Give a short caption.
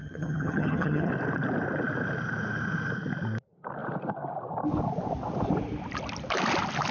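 Underwater sound of a diver in a river.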